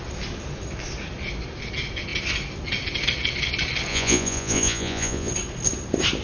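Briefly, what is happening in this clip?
Pug puppy playing with toys on a rug and in its pet bed: scattered scrabbling, rustling and bumping of paws and body.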